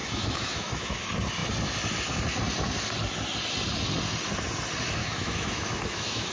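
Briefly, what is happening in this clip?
A few sharp knocks.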